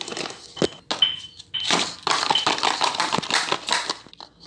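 Crinkly plastic wrapping handled and crumpled over a plastic bowl, a dense run of sharp clicks and crackles.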